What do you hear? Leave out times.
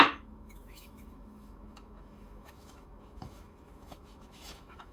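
Sharp clicks and knocks of metal coffee tools being handled.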